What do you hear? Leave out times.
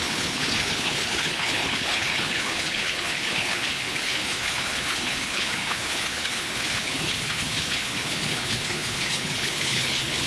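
Battery-powered Plarail toy trains running on plastic track: the steady, high whirring of their small electric motors and gearing.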